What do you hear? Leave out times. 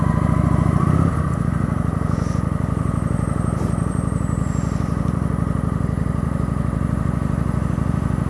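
Motorcycle engine idling steadily at a stop.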